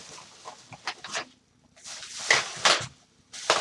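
Rustling handling noise: a few short, irregular rustles as objects are picked up and moved about by hand.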